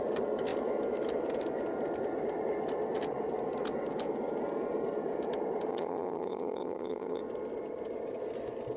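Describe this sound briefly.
G scale model train cars rolling past on garden-railway track.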